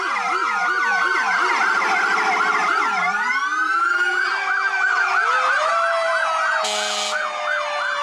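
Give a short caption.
Several fire-apparatus sirens sounding at once, overlapping wail and fast yelp tones.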